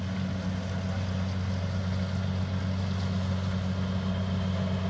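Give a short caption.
Kubota DC80 Plus combine harvester's diesel engine running steadily under load while it cuts and threshes rice, a constant low drone.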